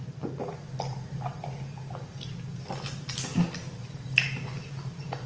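Close-miked mouth sounds of someone chewing a mouthful of burger with lips closed: soft, wet clicks and smacks at irregular intervals, over a faint steady low hum.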